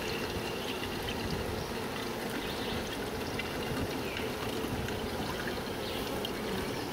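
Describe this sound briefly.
Honeybees buzzing steadily around an open nuc hive.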